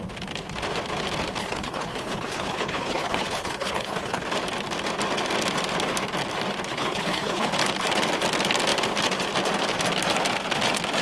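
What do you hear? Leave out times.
Heavy thunderstorm rain beating on window glass.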